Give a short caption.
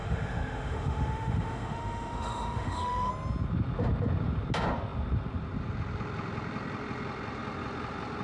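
Hydraulic liftgate on a flatbed truck.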